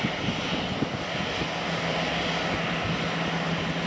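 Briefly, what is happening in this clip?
Airbus A321 jet engines running at a steady, loud level, with a low steady hum through most of it.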